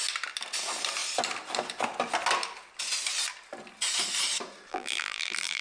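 Aerosol can of rust-stopping spray paint hissing in several short bursts as it is sprayed onto a rusty brake booster, with light clinks and knocks in between.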